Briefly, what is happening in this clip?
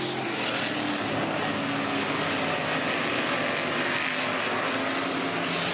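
A pack of dirt-track stock cars racing, several engines running hard at once, their pitches rising and falling as the cars go through the turns.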